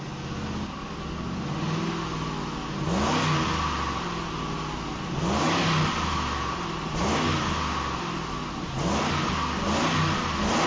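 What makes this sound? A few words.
car exhaust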